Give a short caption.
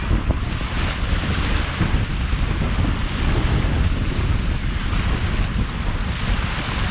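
Wind buffeting the microphone with a heavy low rumble, over small waves breaking and washing up a concrete shore in repeated surges of hiss.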